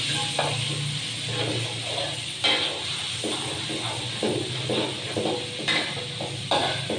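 A metal spatula stirring and scraping food in a large wok while it sizzles. Several sharp clinks of the spatula against the pan are spread through it.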